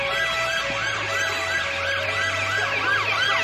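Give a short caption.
Police car siren on its fast yelp setting.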